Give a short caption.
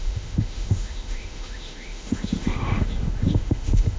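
Tall grass rustling and knocking as a hand gropes in it for a landed bass.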